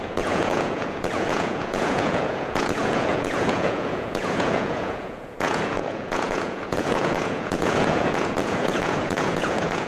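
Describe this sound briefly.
Stardust 'Majestic Joyful Beautiful' 40-shot firework cake firing.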